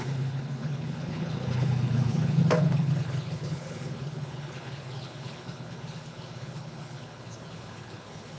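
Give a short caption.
Honeybees buzzing in flight around an open top bar hive.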